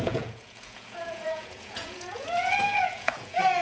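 A brief clatter of kitchen handling at the start, then a high-pitched voice making drawn-out, rising-and-falling sounds, with a sharp click a little past three seconds in.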